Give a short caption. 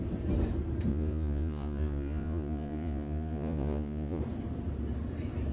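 London Underground District line train running at speed, heard from inside the carriage.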